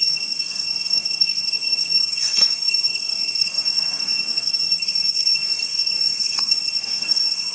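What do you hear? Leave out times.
Loud, steady insect chorus in forest.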